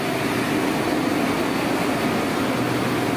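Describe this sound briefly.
Steady, loud din of tunnel construction machinery (engines and pumps) inside a railway tunnel being bored.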